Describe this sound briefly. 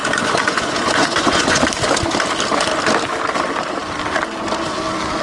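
Lectric XP 3.0 e-bike ridden over a rough dirt trail: a steady electric hub-motor whine over the constant noise of its fat tyres rolling on gravel and the bike rattling, with the odd knock.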